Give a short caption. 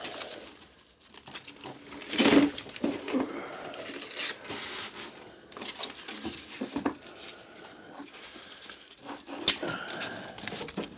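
Irregular rummaging and handling noises as tools and metal parts are picked up and moved, with a couple of sharp knocks.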